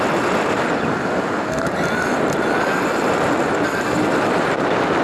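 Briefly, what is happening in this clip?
Steady rush of wind and road noise from a bicycle riding along a paved city road, with a faint thin steady whine running through it.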